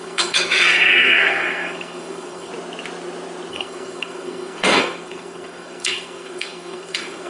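Metal spoon clinking against a ceramic bowl of granola cereal: a handful of sharp clinks, the loudest about four and a half seconds in, with a rough scrape lasting about a second near the start.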